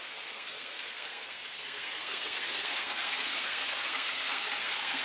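Rushing water: a stream from a pipe splashing onto the paddles of a water wheel that turns a prayer wheel. A steady splashing rush that grows louder about halfway through and then holds.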